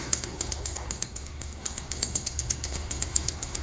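Fiskars scissors snipping over and over at paracord: a fast, irregular run of sharp clicks, about five a second. The blades are struggling to get through the cord and chew at it bit by bit, leaving a frayed, ugly cut.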